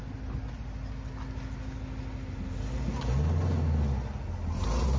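Supercharged V8 of a 2020 Camaro ZL1 fitted with headers, rumbling at low speed as the car rolls. It then revs up twice: once about three seconds in, and again, louder, near the end.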